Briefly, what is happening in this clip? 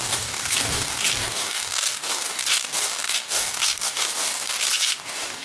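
Irregular crinkling and rustling as something is handled, made of many short crackly bits.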